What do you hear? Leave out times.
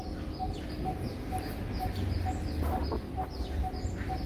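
Birds calling.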